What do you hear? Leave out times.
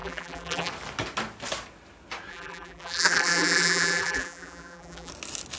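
Wrapping crinkling and rustling as it is peeled off a half-wheel of raclette cheese, in several bouts.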